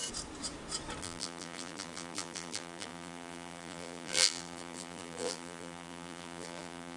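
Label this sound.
grill parts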